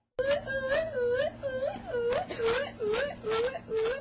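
A person's voice moaning short, repeated 'oh' cries, about two to three a second, starting abruptly after a brief dropout of sound.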